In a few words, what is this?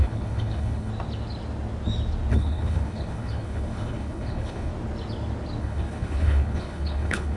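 butane torch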